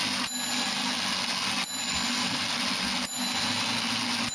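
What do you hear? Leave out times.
Antique coin-op moving model's works running with the case open: after a few handling clicks.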